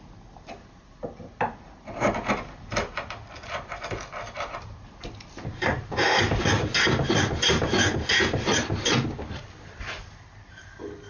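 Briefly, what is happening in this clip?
Steel hand tools cutting wood: a few short chisel paring cuts.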